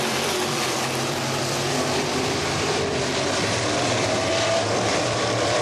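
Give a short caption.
Several dirt-track street stock race cars' V8 engines running hard on the oval, their engine notes rising and falling over and over as the cars lap.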